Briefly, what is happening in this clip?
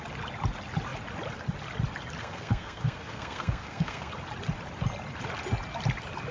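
Water flowing and gurgling.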